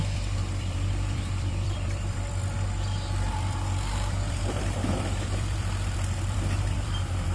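JCB 3DX backhoe loader's diesel engine running steadily while it works its loader arm. About four and a half seconds in comes a brief rushing noise as the front bucket tips its load of mud into the tractor trolley.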